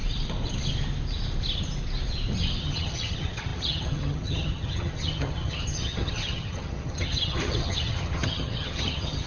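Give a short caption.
Arabian mare's hoofbeats on the sand footing of an indoor arena as she is ridden, a run of short irregular footfalls over a steady low hum.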